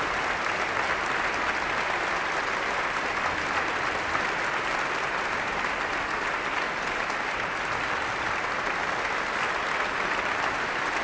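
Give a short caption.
Large concert audience applauding.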